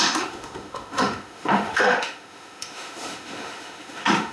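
Wooden false drawer front of a sink vanity clunking against the cabinet frame as it is worked free of its staples: a handful of sharp knocks, the loudest at the start and about two seconds in, another near the end.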